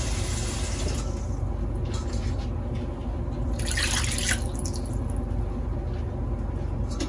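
Water poured from a bowl into a wok of beef in seasoning liquid, splashing into the broth. The pour stops about half a second in, a shorter splash comes around three and a half seconds in, and a couple of drips follow near the end.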